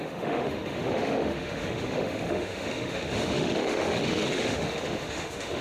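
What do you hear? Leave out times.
Wind rushing over the microphone and skis sliding on snow as the skier picks up speed.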